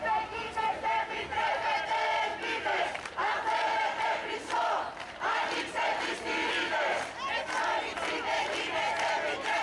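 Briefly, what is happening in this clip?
Large crowd of marchers shouting slogans together, many voices rising and falling in repeated phrases.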